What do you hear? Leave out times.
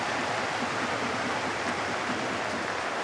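Football stadium crowd.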